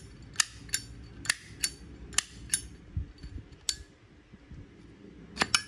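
Zippo lighter's hinged metal lid being flicked open and snapped shut, a string of sharp metallic clicks. They come in quick pairs about a third of a second apart in the first three seconds, with a few more near the end.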